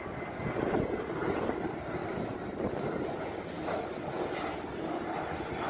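Jet engines of an Alaska Airlines Boeing 737 climbing out just after takeoff: a steady, loud rushing engine noise that swells slightly about a second in.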